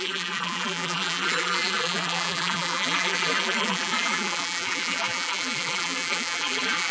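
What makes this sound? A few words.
pressure washer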